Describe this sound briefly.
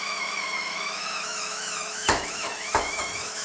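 JML Hurricane Spin Scrubber's motor whirring steadily as its brush head spins against the surface, with a whine that wavers in pitch.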